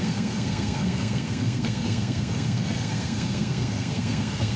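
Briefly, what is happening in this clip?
Passenger train running along the track, heard from inside the carriage: a steady low rumble of wheels and carriage.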